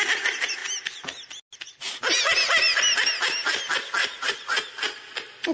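High-pitched laughter in rapid ha-ha pulses. It thins out briefly about one and a half seconds in, then comes back strongly and rises again near the end.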